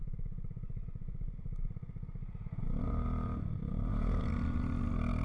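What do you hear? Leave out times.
Motorcycle engine running at low revs with a low, pulsing note.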